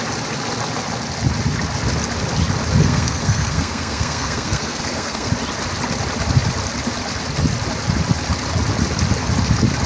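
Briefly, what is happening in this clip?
Steady trickle of water running through a shallow, muddy irrigation ditch.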